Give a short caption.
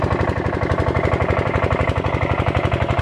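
Single-cylinder 8 hp diesel engine driving an irrigation water pump, running steadily with a fast, even knocking beat.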